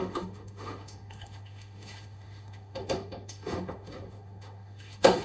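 Raw potato wedges dropped by hand into a deep fryer's wire mesh basket: a few scattered knocks of potato on metal mesh, the loudest about four and a half seconds in, over a faint steady hum.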